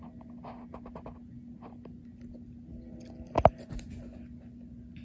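Handling noise on the recording device: small scratches and clicks, with one sharp knock about three and a half seconds in, over a steady low hum.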